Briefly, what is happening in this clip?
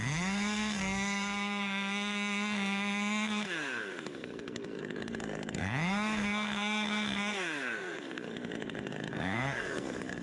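Husqvarna top-handle chainsaw revved in six bursts as it cuts. Each burst rises quickly in pitch, holds steady and drops away.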